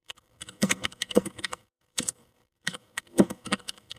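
Computer keyboard typing: faint, irregular key clicks starting about a second in, with one louder keystroke about three and a half seconds in.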